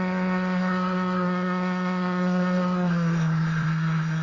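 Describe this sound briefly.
Electric motor and propeller of a Bixler RC foam plane, heard from on board.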